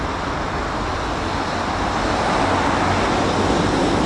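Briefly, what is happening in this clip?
A freight train hauled by an electric locomotive running past on the rails, with a steady rumble of wheels on track.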